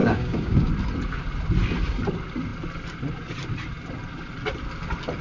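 Steady low rumble and wind noise aboard a fishing boat at sea, with a few scattered knocks and clatters.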